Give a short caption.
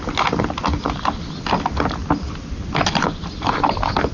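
Crinkling and rustling of paper and plastic food pouches being handled and opened, with scattered small clicks, scrapes and clinks from an aluminium camping pot and utensils.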